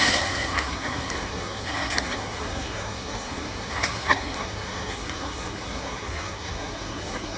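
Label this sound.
dog splash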